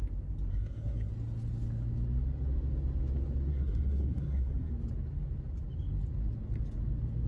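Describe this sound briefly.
Car engine and road noise heard from inside the moving car's cabin, a steady low hum. The engine note falls and climbs back up a few times.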